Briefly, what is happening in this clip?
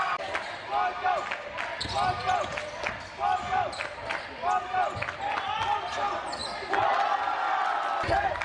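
A basketball bouncing on a hardwood gym floor during live play, with players and spectators calling out, all echoing in a large sports hall.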